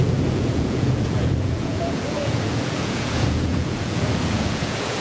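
Thunderstorm wind gusting against the microphone over a steady hiss of heavy rain and surf.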